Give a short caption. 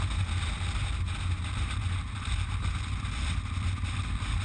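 Cruiser motorcycle's engine running steadily at cruising speed, a constant low drone mixed with wind and road noise, heard from a camera mounted on the bike.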